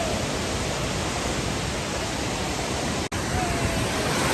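Steady rushing of wave-pool water, with faint voices of swimmers; the sound cuts out for an instant about three seconds in, then the same rushing carries on.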